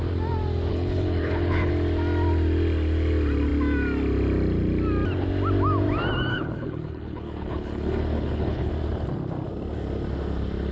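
Small dirt bike engine running steadily while riding along a dirt track; the engine note drops briefly about seven and a half seconds in as the throttle eases, then picks up again.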